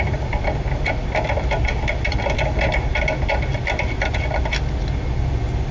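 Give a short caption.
Light metallic clicking and ticking of a socket and extension turning a clutch pressure plate's bolts by hand, in quick runs, over a steady low hum.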